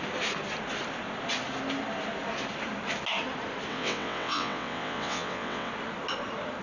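A few scattered light clicks and taps, the sharpest about three seconds in, over a quiet room. They are small handling knocks around the stopped blender and its glass jar.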